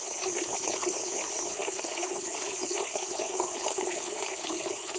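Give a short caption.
Spring water welling up and gushing steadily from the ground, an even, unbroken bubbling rush. Above it runs a steady high-pitched trill, likely insects.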